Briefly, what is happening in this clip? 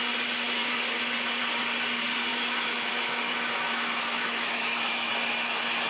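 Countertop glass-jar blender switched on and running steadily, puréeing lulo fruit into a smooth green mixture.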